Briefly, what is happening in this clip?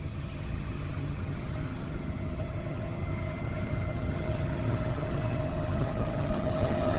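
Tractor engine and PTO-driven Shelbourne Reynolds Powerspread Pro manure spreader running steadily: a low drone with a thin steady whine above it, growing slowly louder.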